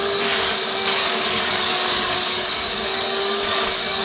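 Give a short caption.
Vacuum cleaner running steadily while vacuuming van seats: a constant motor whine over a rushing hiss, its pitch wavering slightly at times, with a few short clicks.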